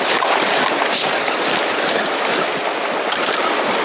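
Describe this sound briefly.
Sea water washing against a concrete breakwater, with wind.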